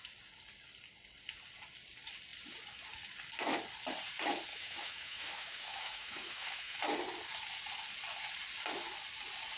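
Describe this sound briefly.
Sprouted moth beans (matki) frying with oil and spices in a kadhai.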